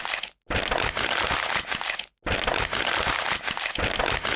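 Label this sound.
paper bag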